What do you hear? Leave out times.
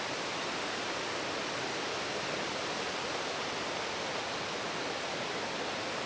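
Steady rushing of a wide, low waterfall pouring over a stepped rock ledge into a shallow creek.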